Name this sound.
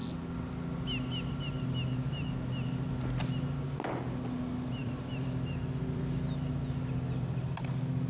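bird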